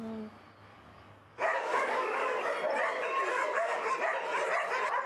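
A pack of dogs barking and yipping at once, many voices overlapping into a dense chorus that starts abruptly about one and a half seconds in.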